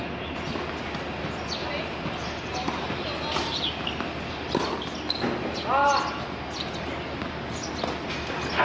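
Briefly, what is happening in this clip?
Tennis balls struck by racquets and bouncing on a hard court during a rally: sharp hits at irregular intervals.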